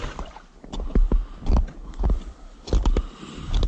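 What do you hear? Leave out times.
Cordless drill driving an ice auger through lake ice: two long runs of loud grinding whir, with a stretch of irregular knocks and thumps between them.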